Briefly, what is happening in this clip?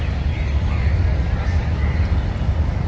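Outdoor park ambience.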